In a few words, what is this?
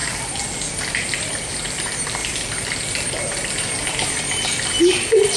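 coucal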